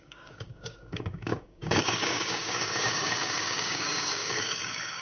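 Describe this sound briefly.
Scattered clicks and knocks as the electric mini chopper is handled on its glass bowl.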